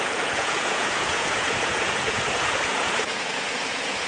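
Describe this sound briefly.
Shallow mountain stream running over rocks and small cascades, a steady rush of water.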